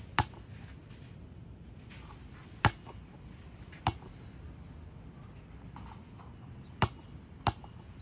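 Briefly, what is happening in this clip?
Basketball bouncing on an outdoor concrete court.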